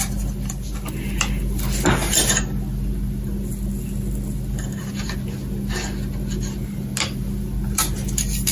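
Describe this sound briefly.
Light taps and clicks from handling a short piece of thin PTFE-cored coax and solder on a wooden board while its ends are tinned with a soldering iron, over a steady low hum.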